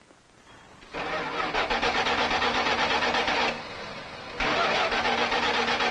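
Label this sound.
car starter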